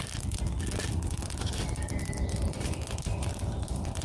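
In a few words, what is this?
campfire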